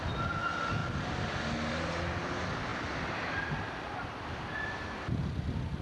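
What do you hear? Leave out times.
Street traffic with trams and motor vehicles passing: a steady low rumble and hiss with a few brief faint high squeals.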